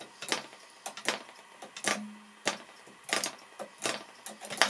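PAW .55 model aero diesel engine, flooded, being flicked over by hand with the compression screwed up: a sharp pop with each flick, about one to two a second, a couple of them catching for a split second as it tries to clear the excess fuel.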